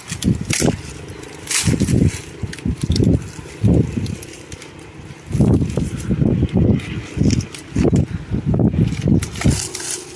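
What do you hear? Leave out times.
Branches being snapped and pulled off a tree by hand: sharp cracks and twig rustling.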